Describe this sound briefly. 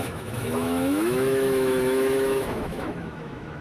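Polaris Indy 650 snowmobile's piped two-stroke triple engine running low.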